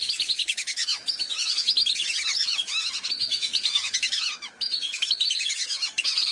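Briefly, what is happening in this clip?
A flock of whistling ducks (belibis) giving a dense, continuous chorus of high, thin whistled calls, broken by a few brief gaps. It is a lure recording, played to draw wild whistling ducks in.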